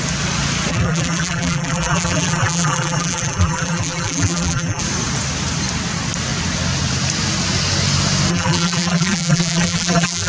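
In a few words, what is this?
motor vehicle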